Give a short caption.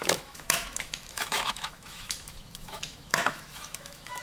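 Large kitchen knife chopping raw whole chickens on a wooden cutting board: irregular sharp cracks and knocks as the blade breaks through bone and strikes the board.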